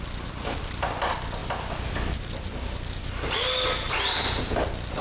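Cordless drill driving a screw into a window-shade bracket, in two short bursts about three and a half and four and a quarter seconds in, each with a rising motor whine as it spins up.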